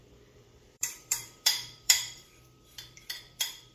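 A metal utensil clinking and scraping against a ceramic bowl and a stainless steel mixing bowl, knocking out the last of the shredded cheese. There are about seven sharp, ringing clinks in two groups, starting about a second in.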